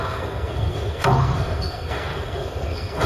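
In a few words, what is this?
squash ball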